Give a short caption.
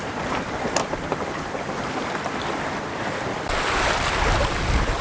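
Water rushing and splashing along a sailboat's hull as it sails with the engine off, with wind buffeting the microphone.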